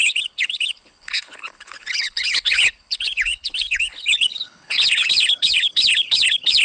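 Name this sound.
bulbul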